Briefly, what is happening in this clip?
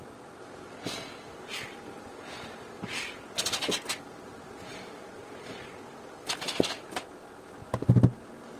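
Panasonic NI-U550 steam iron letting out a series of short hissing puffs of steam, some spluttering with water.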